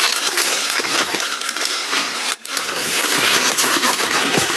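Dense crackling and rustling of dry twigs and brush snapping and scraping as someone pushes quickly through undergrowth with the camera, with many small cracks and one sharp crack about two and a half seconds in, followed by a brief drop in sound.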